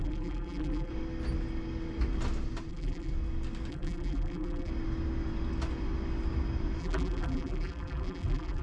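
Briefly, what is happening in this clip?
IMC Hess Lightram 19 DC trolleybus driving, heard from the driver's cab: a continuous low rumble with a steady hum.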